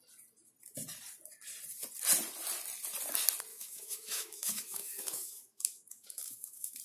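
Stiff gold-coloured paper crinkling and rustling as it is wrapped and pressed around a cardboard tube, a close run of crackles and scrapes starting about a second in.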